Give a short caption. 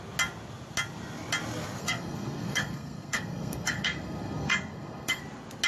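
Blacksmith's hammer striking metal on an anvil while forging tongs from 12 mm square stock.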